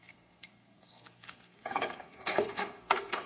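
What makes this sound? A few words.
metal tool on stone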